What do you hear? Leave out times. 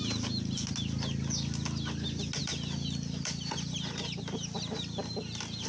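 Chickens clucking, with rustling and sharp clicks and taps scattered throughout.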